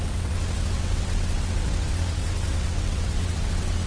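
Steady electrical hiss with a low mains hum and no other sound: the noise floor of the audio feed once the announcer's microphone falls silent.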